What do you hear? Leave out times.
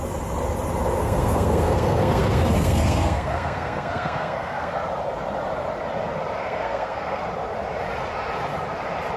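Diesel-hauled passenger train passing at speed, with a Class 47 locomotive leading and a Class 37 on the rear.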